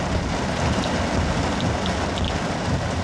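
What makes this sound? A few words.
rain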